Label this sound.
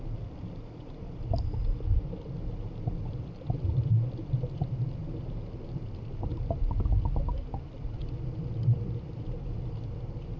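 underwater ambience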